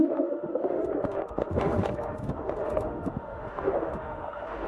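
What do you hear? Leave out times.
Swimming-pool water heard through a submerged camera.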